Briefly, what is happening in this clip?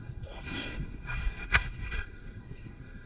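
Small dirt bike engine running, revving up and down as it is ridden off.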